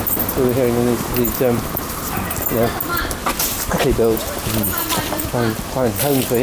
Walk Three: Homes for heroes
Plymouth, UK, October 2010